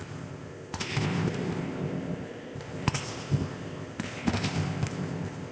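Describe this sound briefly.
Volleyball rally in an echoing indoor hall: repeated sharp smacks of the ball being served, dug, set and spiked, each ringing off the walls. Under them runs a steady murmur of voices from spectators and players.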